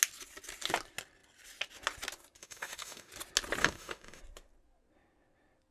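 A folded paper deck guide being unfolded by hand: paper crinkling with sharp crackles, stopping about four seconds in.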